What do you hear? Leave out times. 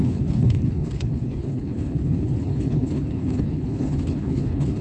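Steady low drone of a jet airliner in cruise flight heard inside the cabin by the window: turbofan engine and airflow noise, with a few faint ticks.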